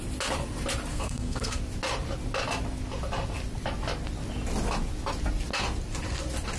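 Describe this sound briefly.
English angora rabbit moving and grooming on artificial turf: faint rustling with a few sharp, scattered clicks.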